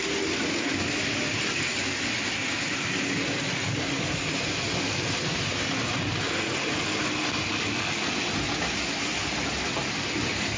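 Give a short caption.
Märklin model trains running on the layout: a steady electric motor hum that wavers slightly, mixed with the hiss and rattle of metal wheels rolling on metal track.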